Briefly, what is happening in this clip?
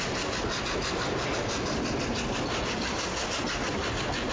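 Durango & Silverton narrow-gauge steam train running steadily: a continuous rattle of wheels and coaches on the track, with a fast, even beat.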